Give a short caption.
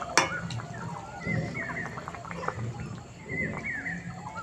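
Thin fish curry bubbling at the boil in the pan.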